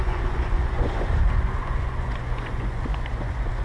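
Wind rumbling on the camera microphone, with a few faint sharp clicks scattered through.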